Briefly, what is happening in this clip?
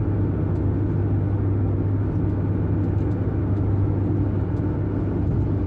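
Steady engine drone and tyre and road noise of a vehicle driving at a constant speed, heard from inside the cabin, with a constant low hum.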